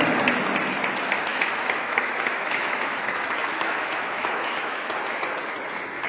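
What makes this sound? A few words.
applause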